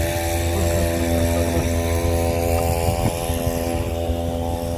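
A faint, steady low hum with a stack of even overtones that does not change in pitch or level.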